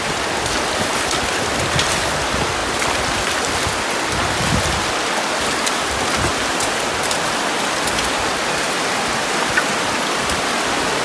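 Shallow Virgin River water rushing over rocks: a steady hiss of flowing water, with scattered light clicks and splashes from hikers wading through it.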